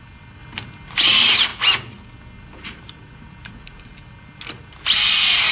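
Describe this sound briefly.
Cordless drill-driver driving screws to fasten a window fitting strip to a plastic sash.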